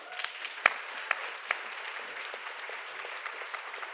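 Audience applauding, starting all at once and holding steady, with a few sharp, louder claps in the first second and a half.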